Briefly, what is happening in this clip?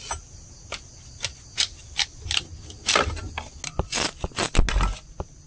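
A long run of irregular clinks, taps and knocks, as of things being handled.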